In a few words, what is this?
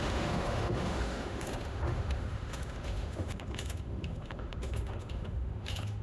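keys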